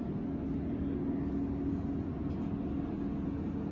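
Tram running along the track, heard from inside the passenger cabin: a steady low rumble of the wheels on the rails with a steady hum over it.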